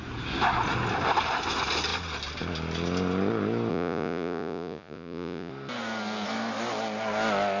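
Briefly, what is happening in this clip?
Rally car engines accelerating hard along a tarmac stage, the revs rising through the gears and dropping on each lift.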